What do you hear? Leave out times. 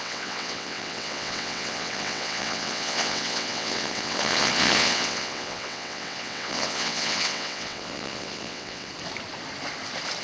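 Sea waves breaking on a rocky shore.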